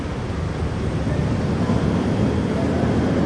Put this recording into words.
Then going out at Louise. Tech Note : Ambeo Smart Headset binaural → iPhone, listen with headphones.